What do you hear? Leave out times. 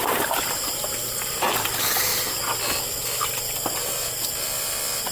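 A woven plastic sack rustling as it is opened and handled.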